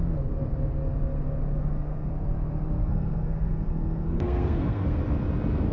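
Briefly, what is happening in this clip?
Yamaha R3 motorcycle's parallel-twin engine pulling under acceleration, with heavy wind noise on the microphone. The engine note climbs steadily.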